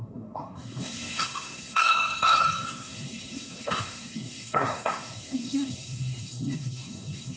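Kitchen tap turned on about half a second in and running steadily, drawing warm water for proofing yeast. Over the running water come a few sharp ringing clinks and later knocks of a kitchen vessel being handled.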